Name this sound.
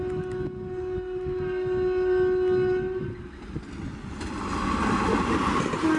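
train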